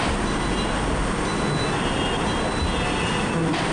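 Steady low background rumble with no speech, and a faint click near the end.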